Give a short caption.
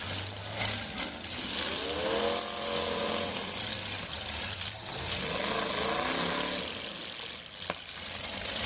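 Demolition derby cars' engines revving hard again and again, the pitch climbing and dropping with each push, over a thick din of several engines running at once.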